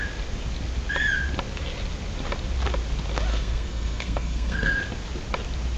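Newborn Russian Blue kittens mewing: three faint, short, high mews, the first right at the start, the next about a second later and the last about four and a half seconds in. Light ticks and rustles come from the kittens shifting in their bedding.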